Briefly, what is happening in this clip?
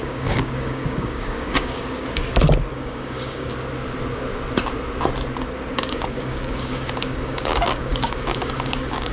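Trading-card packaging being opened and handled: irregular scrapes, rustles and sharp clicks of cardboard and wrapper, with a few louder knocks, over a steady low hum.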